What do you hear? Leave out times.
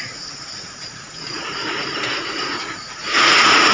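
Night insects, crickets, trilling steadily in several high tones, with a few faint clicks.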